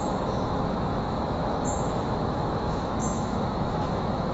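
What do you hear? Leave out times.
Woodland insect drone: a steady high-pitched whine.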